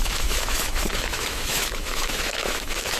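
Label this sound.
stuff sack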